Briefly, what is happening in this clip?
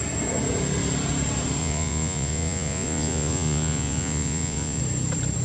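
Steady low hum of an engine running nearby, with a few faint clicks.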